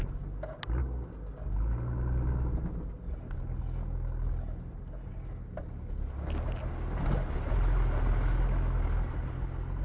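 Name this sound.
4x4 engine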